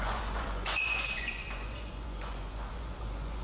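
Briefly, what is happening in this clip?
Celluloid-type table tennis ball clicking off bats and table in a few short clusters.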